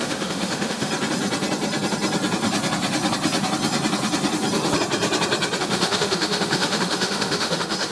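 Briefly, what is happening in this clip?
Toy train running on plastic track: a small motor whirring with fast, even clicking of the wheels, slowly getting louder as it approaches.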